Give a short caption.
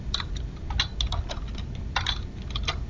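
Typing on a computer keyboard: about a dozen keystrokes in uneven runs, with short pauses between them.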